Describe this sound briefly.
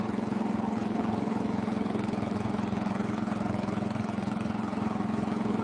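A 1975 Sears lawn tractor's 8 hp Briggs & Stratton single-cylinder engine running at a steady speed while the tractor is driven.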